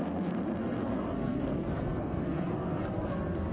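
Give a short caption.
McDonnell Douglas F-15C Eagle's twin Pratt & Whitney F100 turbofans in afterburner, a loud, steady jet roar from a deep rumble up into a hiss.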